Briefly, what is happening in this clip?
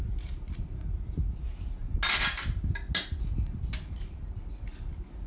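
Metal hand tools clinking and clattering against each other and the hard counter as a wrench is picked up.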